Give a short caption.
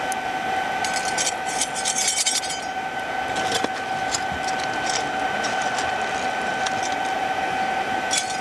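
Steady whine of an electric blower fan on the chimney of a coal-fired 5-inch gauge live-steam model locomotive, drawing the fire while steam is raised. Four or five short bursts of scraping and rattling come as the fire is stirred with a poker through the firebox door.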